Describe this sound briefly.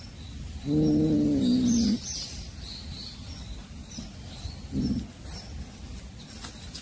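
A tabby cat's low, drawn-out growling calls while it guards a caught mouse.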